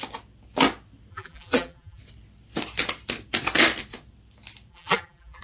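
Tarot cards being handled and laid down on a tabletop: a string of light, separate taps and snaps, the sharpest a little before four seconds in.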